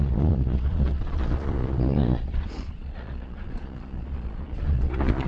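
Wind rushing over the microphone of a helmet-mounted camera as a mountain bike descends a dirt and gravel trail at speed, with tyre crunch and bike rattle underneath. The rush eases about halfway through and builds again near the end.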